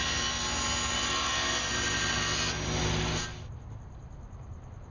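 Table saw crosscutting a board guided by a miter gauge, the blade and motor running loud and steady. About three and a half seconds in, the cutting noise stops abruptly, leaving a quieter low hum.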